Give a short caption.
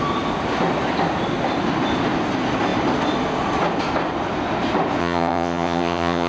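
An R46 subway train moving along the station platform: a steady loud rumble of steel wheels on the rails, with a few clicks over rail joints and a faint high wheel squeal.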